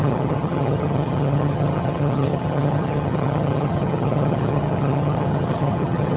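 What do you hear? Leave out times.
A steady low mechanical hum.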